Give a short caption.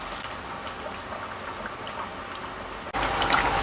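Pot of mung bean soup simmering with a steady bubbling, stirred with a spatula.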